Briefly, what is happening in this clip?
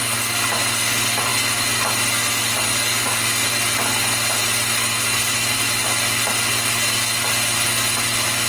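G60T vibratory bowl feeder running: its drive gives a steady low hum while small metal rings rattle and clatter continuously as they are shaken up the spiral track and out along the feed rail.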